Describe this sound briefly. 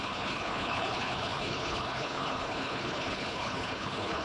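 Airbus A220's Pratt & Whitney geared turbofan engines running at taxi thrust: a steady whine over a rushing hiss, growing a little louder as the jet comes closer.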